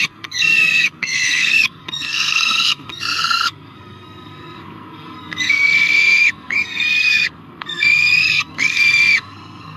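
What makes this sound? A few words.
peregrine falcon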